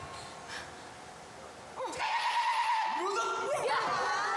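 A group of young actors shouting and cheering together on stage, coming in loud about two seconds in with high, wavering cries after a quieter start.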